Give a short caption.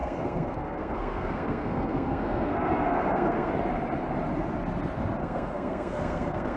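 Jet engine noise from a Delta MD-88's two rear-mounted Pratt & Whitney JT8D turbofans as the airliner moves along the runway.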